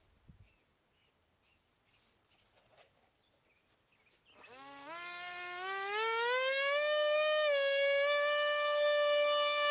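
Small brushless motor (a Sunnysky 2204 2300 kV) with a 5x4.5 bullnose propeller on a mini Popwing flying wing, throttled up for a hand launch. A loud whine starts suddenly about four seconds in, rises in pitch for about three seconds, then holds steady. Before it, faint chirping about twice a second.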